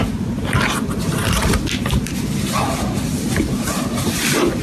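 Light handling noises of a rifle magazine and its foam-lined gun case: scattered small clicks and rubbing, with a dull knock about one and a half seconds in.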